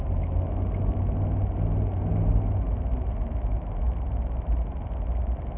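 Road noise heard from inside a moving car's cabin: a steady low rumble of engine and tyres.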